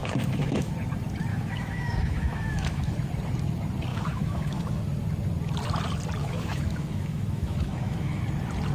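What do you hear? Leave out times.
Small waves lapping on a stony seashore, heard as a steady low rumble.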